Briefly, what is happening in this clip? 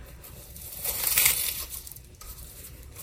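Clear plastic cling wrap crinkling as it is pulled open around a foam brush.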